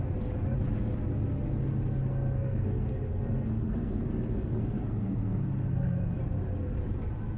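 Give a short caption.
Mercedes-Benz Citaro bus's diesel engine running as the bus drives, heard from inside the passenger cabin. A whine rises and falls in pitch as the speed changes.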